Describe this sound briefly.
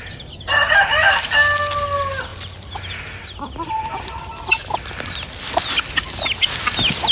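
A flock of chickens clucking and calling.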